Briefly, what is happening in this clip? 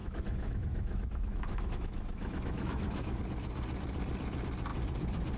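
Old single-cylinder-style diesel inboard of a wooden clinker boat running steadily with a low, even beat, with wind buffeting the microphone.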